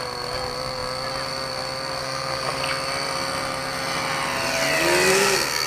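Small engines of radio-controlled model airplanes buzzing in flight. Near the end, one plane passes close, growing louder with its engine pitch rising and then dropping.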